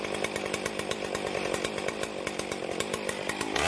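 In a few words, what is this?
chainsaw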